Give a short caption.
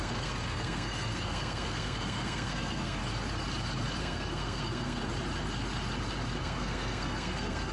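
Steady low background rumble with hiss, no distinct clicks.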